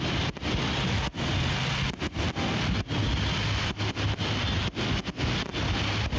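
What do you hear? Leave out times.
Fireworks finale barrage: many shells bursting in quick succession, merging into a continuous loud rumble. The audio is overloaded and distorted by the volume.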